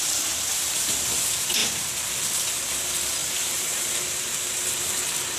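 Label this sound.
truck horn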